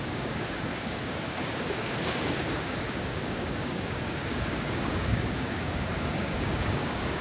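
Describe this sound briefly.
Small waves breaking and washing up on a sandy beach.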